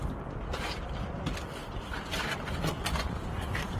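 Irregular scuffs, scrapes and light knocks of shoes and hands on rock as people clamber into a narrow rock crevice.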